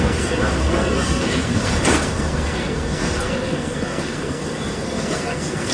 Then going out at Louise.
Tech Note : Ambeo Smart Headset binaural → iPhone, listen with headphones.
Brussel-Hoofdstad - Bruxelles-Capitale, Région de Bruxelles-Capitale - Brussels Hoofdstedelijk Gewest, België / Belgique / Belgien, 24 February 2022, 23:49